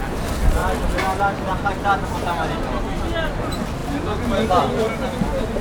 Soundscapes > Urban
Recordings from near a street market stall in a mostly Indian / Bangladeshi neighborhood of London. Quite noisy and chaotic. Unprocessed sound, captured with a Zoom H6